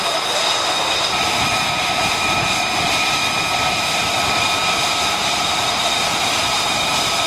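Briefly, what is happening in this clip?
F-35B's Pratt & Whitney F135 turbofan running steadily on the flight deck: an even jet rush with several high, steady whine tones, holding the same level throughout without spooling up.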